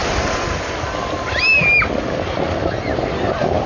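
Seaside ambience of wind and surf with distant voices. About halfway through there is one short, high-pitched call that rises, holds briefly and drops.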